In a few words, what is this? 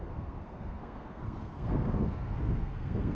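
traffic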